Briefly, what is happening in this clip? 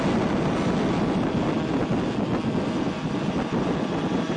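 DJI Phantom 3 Advanced quadcopter's four motors and propellers running steadily at takeoff power close overhead as it climbs away, with wind buffeting the microphone.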